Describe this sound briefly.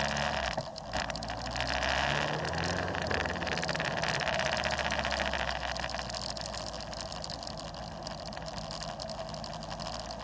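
Motorcycle engines running while riding in a group at town speed, with steady wind and road noise on the microphone.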